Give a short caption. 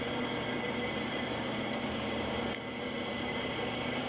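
Horizontal metal-cutting band saw running steadily through 1¼-inch round bar stock, with coolant pouring over the cut.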